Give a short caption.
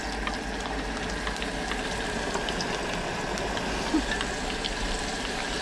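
Chopped green onions sizzling on a hot griddle pan: a steady hiss with many small crackles and pops.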